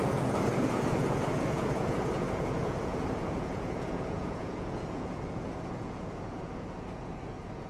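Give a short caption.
Diesel locomotive DR V 100 003 passing slowly with its engine running, the sound steadily fading as it moves away.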